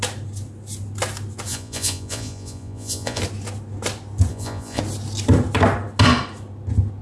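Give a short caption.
Hand-shuffling a deck of Light Seers Tarot cards: a continuous run of soft card clicks and riffles.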